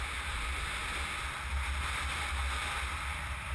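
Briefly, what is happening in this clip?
Wind rushing over a helmet-mounted camera's microphone at speed, a steady rush with heavy low buffeting.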